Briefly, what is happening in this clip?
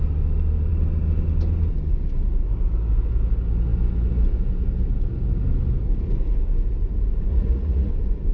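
Cummins 4BT four-cylinder turbodiesel in a Ford Ranger pickup, heard from inside the cab.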